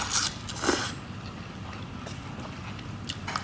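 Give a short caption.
Close-up mouth sounds of eating: wet chewing and smacking of soft, tender stewed fatty pork.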